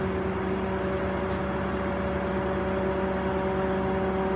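Steady machinery hum inside a hydroelectric plant's medium-voltage switchgear room: an even drone with several steady tones layered over it.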